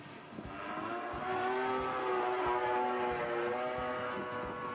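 26cc single-cylinder two-stroke gas engine of a Goldwing Extra 260 RC aerobatic airplane flying past, growing louder from about half a second in and loudest around the middle. Its pitch drops slightly as it goes by.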